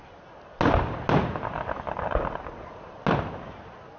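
Fireworks display: four sharp bangs of bursting shells, two close together about a second in, one past the three-second mark and one just before the end, with a softer pop in between. Each bang trails off in an echo.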